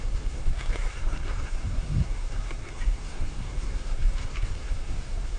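Small water splashes and sloshing as a hooked ide is drawn to a landing net in shallow water, a few short splashes scattered over a low steady rumble.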